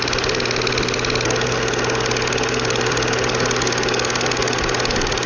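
Fast, even mechanical clattering over a steady hum, like a small machine running continuously.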